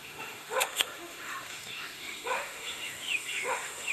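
Bhotiya dog barking three times, about a second or more apart, the first the loudest, with small birds chirping in the background.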